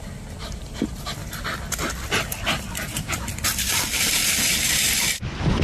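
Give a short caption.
A dog panting hard, hot from climbing in the heat.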